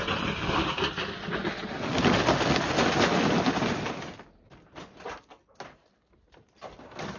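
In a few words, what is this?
refrigerator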